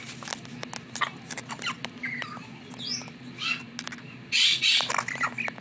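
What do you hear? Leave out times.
African grey parrot eating from a hand: its beak clicks and crunches on the food, with short chirps and harsh squawks in between.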